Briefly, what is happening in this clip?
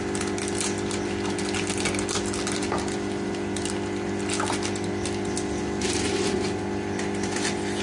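Scissors snipping and hands handling a plastic fish-shipping bag: scattered sharp clicks and plastic crinkling, over a steady low hum.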